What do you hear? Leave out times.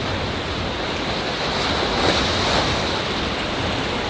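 Atlantic waves surging and breaking among shoreline rocks.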